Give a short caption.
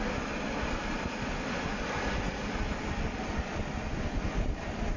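Loud steady rumble and rushing noise of a vehicle or ride in motion, with no distinct engine note.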